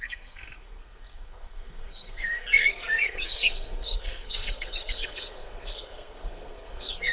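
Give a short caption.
A flock of birds chirping and chattering in a dense, continuous chorus.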